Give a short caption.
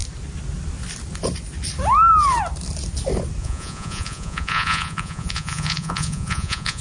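A cat meowing.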